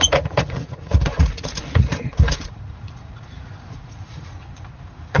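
A quick, uneven run of knocks and clatter over the first two and a half seconds, then a single heavy thump near the end, as gear is handled and shifted about.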